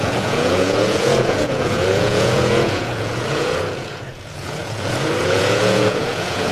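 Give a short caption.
Engines of several demolition derby cars revving hard and dropping back again and again, their pitch sweeping up and down, as the cars shove and ram into one another.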